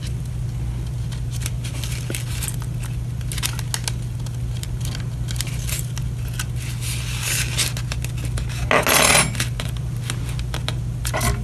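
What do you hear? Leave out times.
Light, scattered rustles and taps of paper strips and insect pins being handled on a foam spreading board.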